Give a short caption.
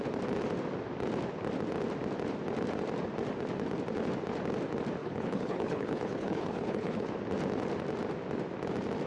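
Ground firework fountain spraying a tall column of sparks.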